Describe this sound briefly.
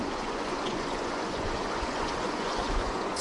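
River water rushing steadily over small rapids, with several short, high hisses scattered through it.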